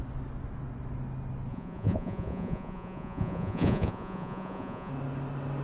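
A car engine idling steadily, with two car-door thuds, one about one and a half seconds in and a louder one about three and a half seconds in.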